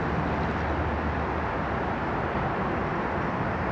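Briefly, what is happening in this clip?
Steady roar of a Boeing 777-300ER's twin GE90 jet engines on final approach, heard from the ground, with no breaks or changes.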